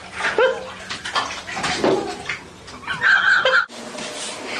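Water splashing and sloshing in a filled bathtub, with a loud high-pitched squeal about three seconds in. The sound cuts off suddenly near the end, leaving a faint steady hiss.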